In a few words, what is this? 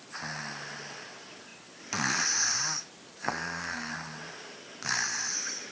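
snoring child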